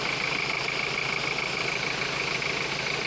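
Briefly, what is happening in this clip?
Off-road 4x4's engine running steadily, with a constant high whine over it.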